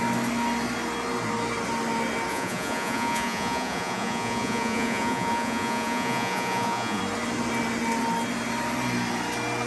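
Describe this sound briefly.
Sanitaire commercial upright vacuum cleaner running on carpet, a steady motor hum that holds its pitch while the low rumble swells and eases as it is pushed back and forth.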